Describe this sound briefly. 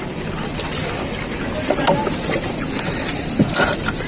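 Children eating samosas: soft chewing and mouth clicks, with scattered small ticks and a few sharp knocks on the wooden table.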